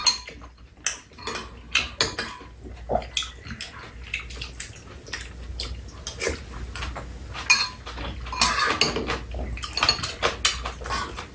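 Metal spoons and chopsticks clinking and scraping against ceramic bowls in many small irregular clicks, with mouth sounds of eating between them.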